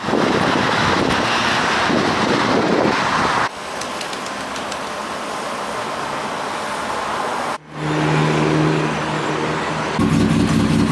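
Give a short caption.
Mercedes 190E's inline-six engine running, heard from inside the car, with its loud aftermarket exhaust. The sound cuts abruptly a few times.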